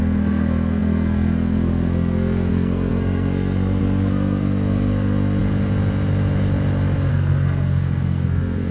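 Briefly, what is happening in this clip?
KTM Duke 390's single-cylinder engine breathing through an Akrapovic Racing Line exhaust while riding.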